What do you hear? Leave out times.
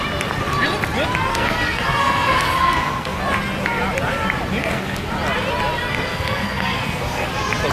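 Several spectators' voices shouting and calling out over one another to passing cross-country runners, with the runners' footsteps on grass underneath.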